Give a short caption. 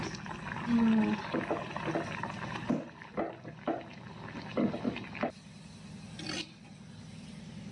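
Besan puris deep-frying in hot oil in a kadhai: a steady sizzle.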